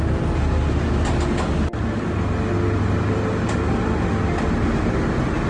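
Bus engine running with a steady low rumble, heard from inside the passenger cabin, with a few faint clicks. The sound drops out for an instant about one and a half seconds in and then carries on.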